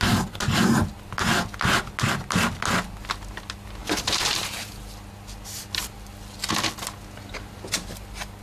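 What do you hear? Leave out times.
Bone folder rubbing and scraping over paper laid on lino in uneven strokes, with scattered clicks and taps, pressing air and excess acrylic gel medium out from under the label release paper for an image transfer.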